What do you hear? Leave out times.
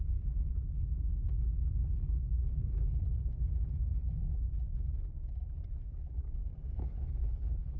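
Inside a Lada Samara 1500 driving over a rocky, loose-stone dirt track: a steady low rumble of engine and tyres, broken by many small clicks and knocks from stones and the rough surface.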